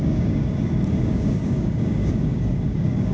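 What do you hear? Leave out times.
Steady cabin noise of a Boeing 737-800 on its landing approach, heard from a window seat over the wing: a loud, even, low rumble of its CFM56-7B jet engines and the airflow past the fuselage.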